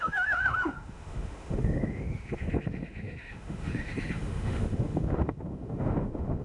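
A mare and a pony whinnying back and forth to each other, three quavering whinnies in the first half.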